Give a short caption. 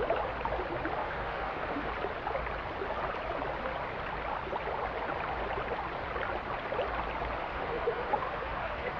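Mountain stream flowing over rocks: a steady rush of water with small splashes and babbling throughout.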